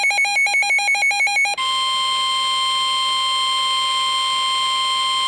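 Weather radio sounding a severe thunderstorm warning alert: a rapid two-pitch beeping alarm for about two seconds, then the steady 1050 Hz NOAA Weather Radio warning alarm tone, which cuts off shortly before the broadcast voice begins.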